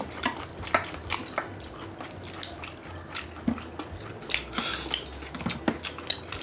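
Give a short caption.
Table noise while eating: metal chopsticks clicking and scraping against cup-noodle bowls and plastic food trays, again and again.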